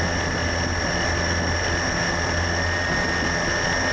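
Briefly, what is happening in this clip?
Blade 350 QX quadcopter's four brushless motors and propellers, heard close-up from a camera mounted on the quad. They start spinning at a low steady speed with a thin whine.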